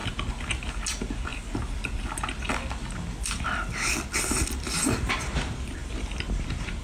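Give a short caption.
Close-up chewing of peeled shrimp coated in chili oil: irregular bites and wet mouth clicks.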